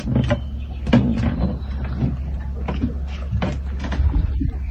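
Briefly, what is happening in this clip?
Irregular knocks and clicks over a low steady rumble.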